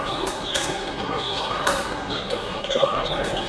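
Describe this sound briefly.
Fencing footwork on the piste: two épée fencers' shoes tapping, stamping and squeaking as they advance and retreat, a steady run of quick sharp steps, over a background of voices in a large hall.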